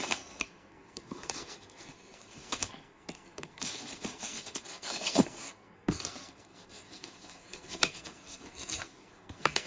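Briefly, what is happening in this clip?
Packing tape being cut and torn off a cardboard shipping box, with irregular scraping and crackling of the cardboard flaps.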